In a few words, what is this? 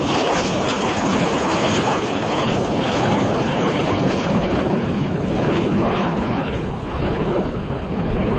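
jet airliner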